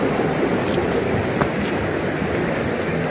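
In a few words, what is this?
stream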